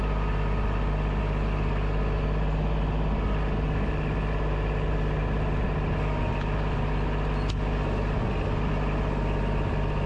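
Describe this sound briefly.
Kubota compact tractor's diesel engine running steadily.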